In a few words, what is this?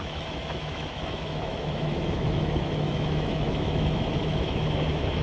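engine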